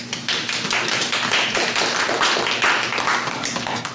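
Audience applauding: a dense patter of many hands clapping that begins as the speaker finishes and stops abruptly near the end.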